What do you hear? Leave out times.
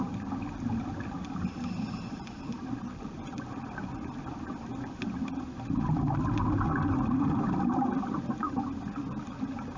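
Scuba diver breathing through a regulator underwater.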